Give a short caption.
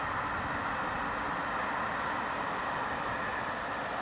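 SNCF BB 7400-class electric freight locomotive BB 7411 hauling a train of tarpaulin-covered wagons past.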